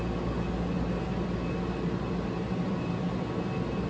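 Steady low mechanical hum and rumble with a few faint steady tones running through it, unchanging throughout.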